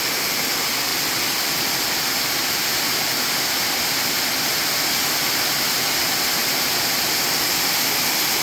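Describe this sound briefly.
Heavy tropical downpour: a loud, steady rush of rain, drumming on the sheet-metal roofing overhead and pouring onto the yard.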